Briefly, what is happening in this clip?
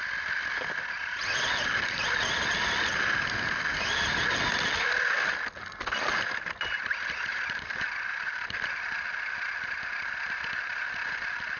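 Onboard sound of a radio-controlled off-road truck.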